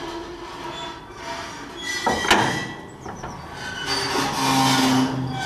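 Welger AP41 baler's knotter and drive mechanism moving slowly, metal parts squealing and creaking, with one loud sharp clank about two seconds in.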